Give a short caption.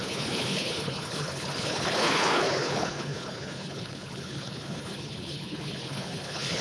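Small waves washing onto a pebble beach.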